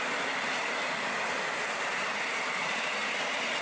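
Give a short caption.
Container wagons of a fast freight liner train rushing past, a steady loud rumble and roar of wheels on rail with a thin, wavering high whine running through it.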